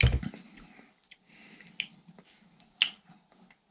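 A plastic squeeze sport bottle being handled and sipped from: a low bump just after the start, then scattered small clicks and squishy sounds.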